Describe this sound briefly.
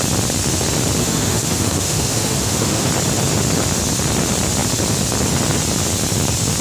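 CNC vertical milling machine cutting a metal casting mould, with a steady machining tone over a hiss.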